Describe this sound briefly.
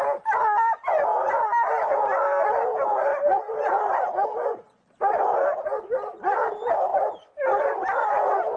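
Hounds baying and howling almost without pause, with a few short breaks, at a cat they have bayed up in a tree.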